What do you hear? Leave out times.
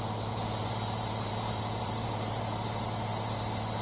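A machine running with a steady low hum and a faint high whine, unchanging throughout.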